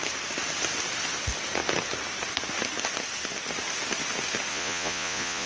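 Rain falling steadily on shallow standing floodwater: a dense patter of drops, with scattered louder single drops standing out.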